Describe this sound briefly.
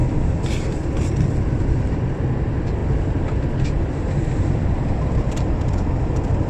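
Steady low rumble of a car's engine and tyres on asphalt, heard from inside the cabin while driving.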